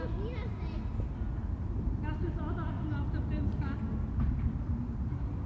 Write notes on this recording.
This lovely green courtyard, with shady trees is typical of Nazi era (late 1930s) housing in this area. The surrounding buildings protect the interior from outside sounds, especially the autobahn roar, creating a quiet and peaceful atmosphere where children play and long lines are provided for hanging out washing. Unusually this one has been left more or less intact with no space yet taken for parking cars. Bells and voices reverberate gently when they occur. Crow calls may echo two or three times.